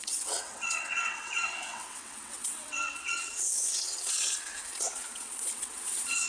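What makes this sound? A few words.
bird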